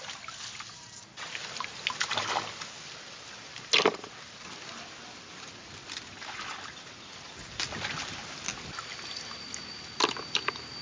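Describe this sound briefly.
Shallow muddy field water sloshing and trickling as hands grope through it.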